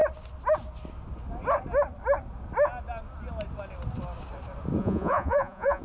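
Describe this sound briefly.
A dog barking.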